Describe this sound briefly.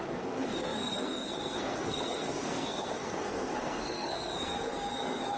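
R68 subway train running past along an underground platform as it leaves the station: a steady rumble of steel wheels on rail, with high-pitched wheel squeal that comes and goes.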